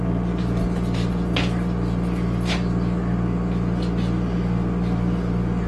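Steady low hum in a small room, with two short faint knocks about one and a half and two and a half seconds in.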